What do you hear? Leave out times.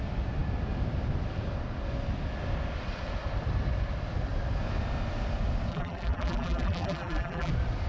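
Deep, steady engine rumble throughout.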